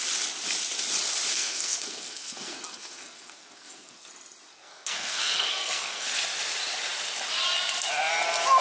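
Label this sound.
sheep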